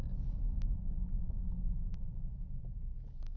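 Steady low rumble of a moving car heard from inside the cabin: engine and road noise, with a couple of faint clicks.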